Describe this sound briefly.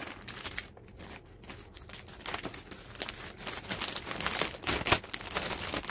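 Clear plastic bags crinkling irregularly as fabric cushions are handled inside them.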